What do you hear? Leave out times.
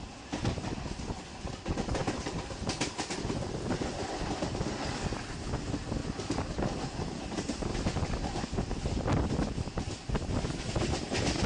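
Passenger train running at speed, heard from a coach window: a steady loud rumble of wheels on the rails, broken by repeated clicks as the wheels cross rail joints.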